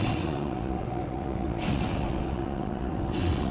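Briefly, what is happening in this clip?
Weight-driven bell-tower clock mechanism running through its 17:45 cycle: iron gears and a rope drum turning with a steady mechanical hum and rumble.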